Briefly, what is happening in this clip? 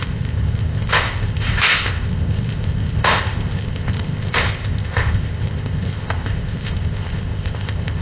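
Wood fire crackling in a fireplace.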